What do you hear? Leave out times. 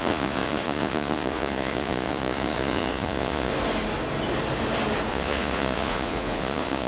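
Intermodal freight train cars rolling past close by: a steady, loud rumble of steel wheels on rail with rapid clacking, and a faint thin wheel squeal now and then.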